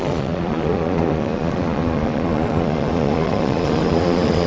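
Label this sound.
train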